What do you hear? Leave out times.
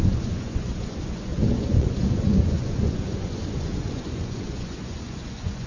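Steady heavy rain.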